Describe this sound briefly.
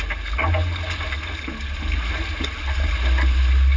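Jeep Wrangler JK crawling through a rocky creek, heard from under the chassis: a steady low engine rumble with water splashing and irregular sharp knocks as the tyres and underbody work over the rocks.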